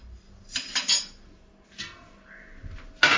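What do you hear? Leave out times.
Stainless-steel pots, lids and utensils clinking and clattering as they are handled at a gas stove.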